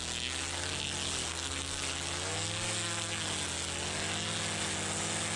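Motor of a long-shafted lawn trimmer running steadily while it cuts a lawn edge, its pitch dipping and rising a few times as the load changes.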